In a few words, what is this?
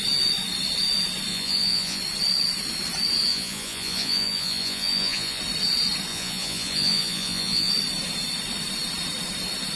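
insects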